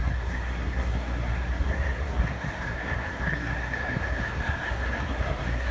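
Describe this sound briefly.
Heavy diesel semi trucks idling and running at low speed while the tractor is maneuvered onto the trailer.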